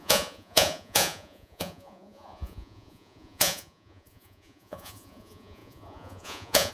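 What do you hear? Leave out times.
A kitchen knife striking a round chopping board in about eight sharp, irregular knocks while garlic is being prepared.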